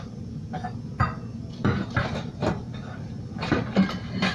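Kitchen clatter: a series of short, sharp knocks and clinks of cookware and utensils being handled on a counter, about seven in the space of four seconds.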